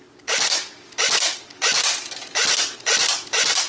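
Thompson M1A1 electric airsoft rifle firing single shots: seven short, sharp shots in a row, one a little over every half second.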